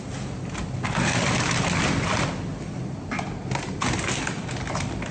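Plastic scraping and rustling, then a scatter of light clicks and knocks as a Bambu Lab AMS filament unit is gripped and lifted off the top of an X1C 3D printer, over a low steady hum.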